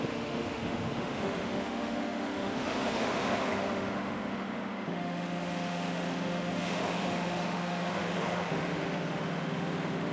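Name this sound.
waves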